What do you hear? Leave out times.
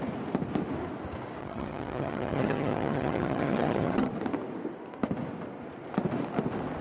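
Aerial fireworks display: a continuous crackle of bursting shells, with sharp bangs at irregular intervals.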